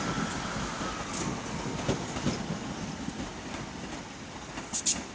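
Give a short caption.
ScotRail Class 156 diesel multiple unit running past.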